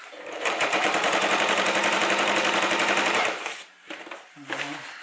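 Household electric sewing machine stitching through heavy canvas: a rapid, even rattle of needle strokes over the motor's hum. It starts about half a second in, runs for about three seconds and then stops.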